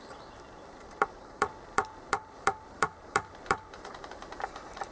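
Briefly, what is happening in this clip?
Hammer blows driving nails into wood.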